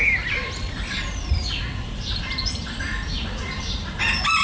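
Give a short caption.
Forest birds chirping and calling, many short calls overlapping.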